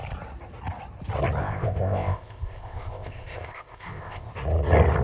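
Three Labrador retrievers play-fighting, panting and scuffling, with two louder bursts of play noise lasting about a second each: one a little over a second in and one near the end.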